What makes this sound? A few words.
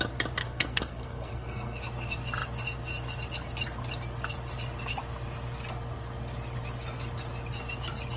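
stirring spoon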